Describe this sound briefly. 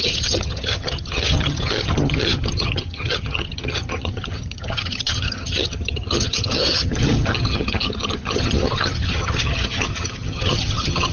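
Close-miked eating sounds: wet chewing and lip smacking of spicy rice with stuffed squid, mixed with fingers squishing and scraping the food together on a banana leaf, in many irregular sharp clicks.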